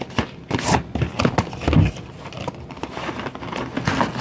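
Cardboard product box being opened by hand: rustling, scraping and crinkling of card and packaging, with several sharp clicks in the first two seconds and a quieter stretch before more handling near the end.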